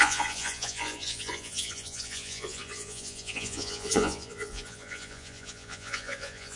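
Tap water running into a washbasin while hands are rubbed and rinsed under the stream, with several sharper splashes along the way.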